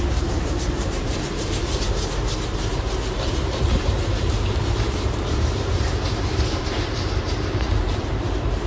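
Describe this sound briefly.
Shaving brush working foam lather onto a stubbled chin and neck.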